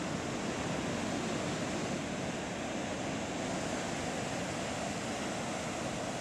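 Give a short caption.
Heavy surf breaking: a steady, even rush of waves and churning water.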